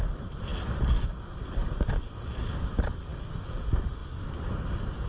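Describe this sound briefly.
Wind rumbling on a head-mounted GoPro's microphone in the surf, with the wash of small breaking waves and a few sharp knocks.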